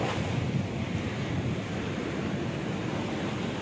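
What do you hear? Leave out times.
Wind buffeting the microphone: a steady rushing rumble.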